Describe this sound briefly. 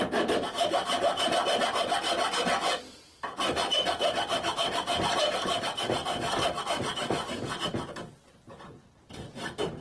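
A hand file rasping back and forth across the cut end of a 1½-inch exhaust pipe to flatten the edge, in long runs of quick strokes with short breaks.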